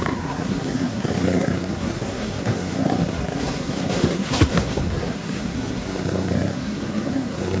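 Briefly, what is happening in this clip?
Kitten purring faintly and steadily while it is stroked.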